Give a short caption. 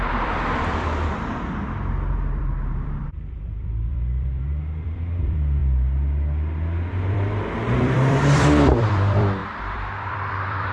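Stock exhaust of a Mk8 Volkswagen GTI's turbocharged 2.0-litre four-cylinder as the car accelerates away from the roadside, its note rising through the revs and dropping with each gear change. It is heard over several pulls.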